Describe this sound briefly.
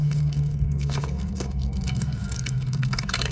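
Tight plastic wrap being picked at and torn off a small cardboard cosmetics box: scattered crinkling and tearing.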